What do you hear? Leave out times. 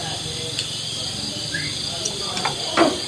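Crickets chirring steadily at a high pitch.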